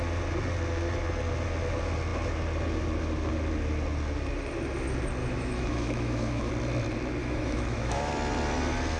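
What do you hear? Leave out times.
A vehicle engine running close to the microphone while under way. Its pitch falls and rises as the revs change.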